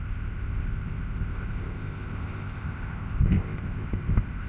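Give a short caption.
Go-kart engines idling steadily while the karts wait in line.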